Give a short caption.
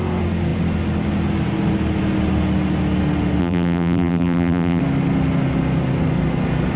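454 big-block Chevy V8 in a 1971 VW Beetle running hard at about 145 mph.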